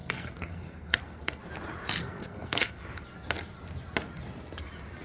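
Metal spoon and fork clicking and scraping against a plastic plate while meatballs and tofu are cut up, a faint series of irregular taps.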